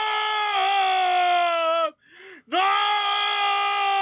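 A man's long, loud, wordless shouted cry on an open vowel, voicing anger. It is held steady for about two seconds, slides down in pitch as it ends, and after a quick breath a second long cry starts and holds.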